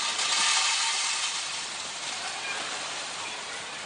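Silica cat-litter crystals pouring from a bag into a litter pan: a steady rushing hiss that starts suddenly, is loudest over the first second or so, then slowly tapers off.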